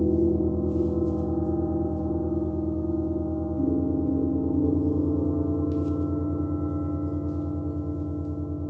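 Gongs ringing in a long, sustained wash of overlapping low tones that pulse as they beat against each other. The sound swells again with a new stroke about three and a half seconds in.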